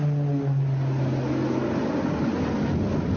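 Twin-engine propeller airplane passing low and close, its engine and propeller drone dropping in pitch as it goes by. The tone fades out about halfway through and gives way to a rough, steady rushing noise.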